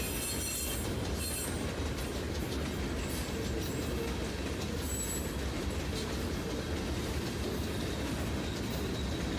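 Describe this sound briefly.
Freight train's loaded hopper and gondola cars rolling past at a grade crossing: a steady rumble and clatter of wheels on the rails.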